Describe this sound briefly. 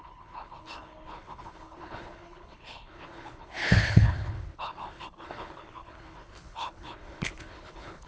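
A person breathing heavily and panting.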